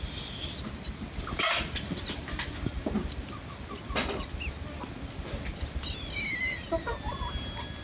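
Mostly quiet, with a sharp click about one and a half seconds in and a few faint ticks. Near the end comes one long high-pitched animal call that falls in pitch and then holds steady.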